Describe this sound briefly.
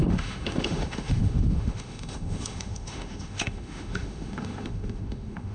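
Handling noise on a kayak.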